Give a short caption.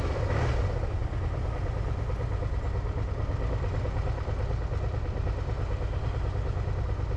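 Steady wind rumble on the microphone of a moving bicycle, mixed with road traffic noise.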